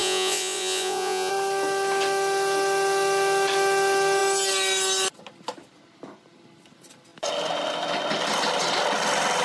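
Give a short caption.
Scratching and rubbing of a pencil, steel ruler and square on a thick wooden disc being marked out, over a steady tone from a running machine.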